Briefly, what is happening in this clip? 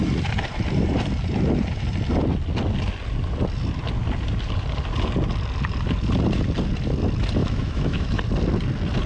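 Wind buffeting the camera microphone, over the rumble of a Yeti SB5 mountain bike's tyres on a dirt trail with frequent small rattles and knocks from the bike.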